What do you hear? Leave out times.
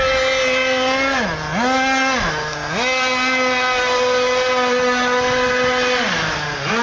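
Small nitro glow-fuel two-stroke engine of an HPI RC monster truck running at high revs as a steady high buzz.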